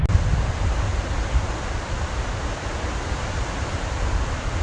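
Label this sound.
river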